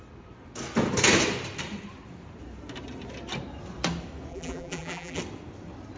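A drink can dropping inside a vending machine and landing in the delivery bin with a loud clattering thud about half a second in, followed by several clicks and knocks as the bin's flap is pushed open and the can is taken out.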